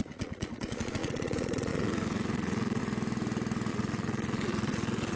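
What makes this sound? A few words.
lawn tractor engine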